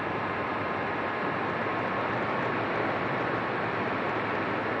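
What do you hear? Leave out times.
Radio-controlled model airplane in flight, heard from its onboard camera: a steady rush of wind and propeller noise with a faint, even motor whine.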